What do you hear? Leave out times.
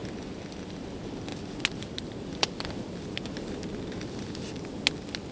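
Split-wood campfire burning and crackling, with scattered sharp pops over a steady low rush of flame.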